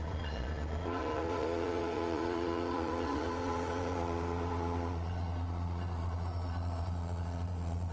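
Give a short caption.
SunRail diesel locomotive pulling out, its engine rumbling steadily while it sounds the multi-note air horn in the grade-crossing pattern: long, long, short, long, the last blast the longest.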